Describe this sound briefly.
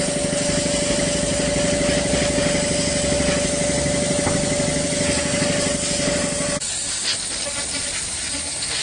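Compressed air gun blowing a steady hiss through a resin pickup tube's mesh strainer, clearing out resin loosened by soaking in a solvent stripper.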